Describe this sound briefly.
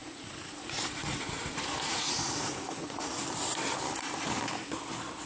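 Cats purring in a steady low hum, with small clicks and rustling as the cats and newborn kittens shift against each other on the cushion.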